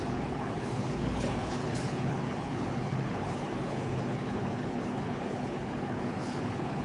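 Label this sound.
background noise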